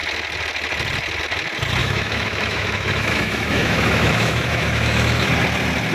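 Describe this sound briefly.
Tractor diesel engines running under load as a blue tractor tows a mud-stuck Swaraj 855 FE out by chain.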